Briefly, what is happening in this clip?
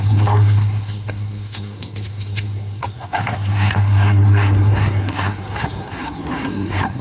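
Ratchet wrench clicking in short irregular runs as it tightens the nut holding a DE pool filter's grid assembly together. A steady low hum runs underneath.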